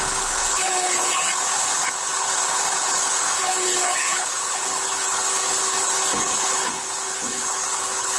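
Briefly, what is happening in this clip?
Table-mounted wood router running steadily as a board is fed over the bit to cut flutes, its tone wavering briefly a few times under the cut.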